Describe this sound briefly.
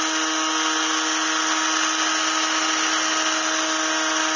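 Radio-controlled model plane in flight, heard from on board: a dense rush of airflow and motor noise.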